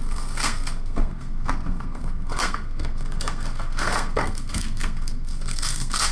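Trading card packaging being handled and opened: a run of short crinkles, rustles and soft clicks as a card box and its wrapped pack are worked open by hand.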